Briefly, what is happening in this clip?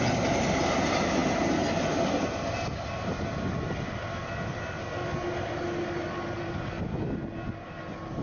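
A train horn sounds the grade-crossing pattern: two long blasts, a short one.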